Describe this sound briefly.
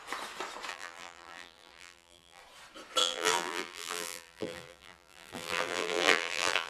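Rustling and crinkling as a plastic bag and a silicone piping bag are handled, with small clicks and knocks.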